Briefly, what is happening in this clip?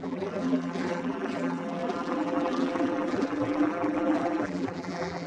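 Dirt bike engine running under way.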